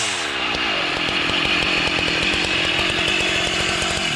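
Husqvarna 272 petrol chainsaw at full throttle bogging down as its chain bites into cut-protection chainsaw pants: the pitch falls sharply as the pants' white fibres pull out and jam the chain drive, then the saw labours unevenly and drops off suddenly near the end.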